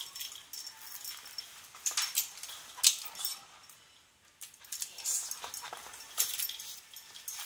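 Pumi dog on a shaggy rug: light jingling and rustling in three irregular bursts, the loudest click about three seconds in.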